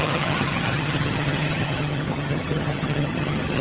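Motorcycle engine running steadily on the move, a low drone under a constant rush of road and air noise.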